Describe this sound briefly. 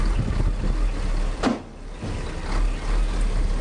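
Scania R420 tractor unit's straight-six diesel running at low revs as the truck reverses and manoeuvres under a semi-trailer.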